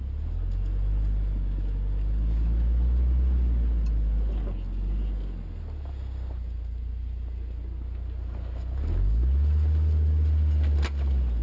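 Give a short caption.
Off-road vehicle's engine and drivetrain rumbling low as it crawls over rough ground, heard from beneath the chassis.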